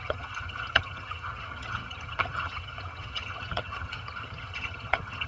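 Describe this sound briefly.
Water splashing and rushing along the hull of a racing kayak as it is paddled.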